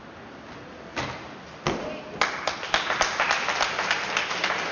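Balance beam dismount: a thud about a second in, then a louder thump as the gymnast lands on the mat just before two seconds, followed by spectators clapping.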